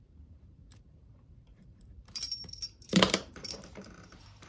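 Stationery being handled at a desk: a faint stretch, then from about halfway a flurry of light clicks, clinks and rustles, with one louder knock.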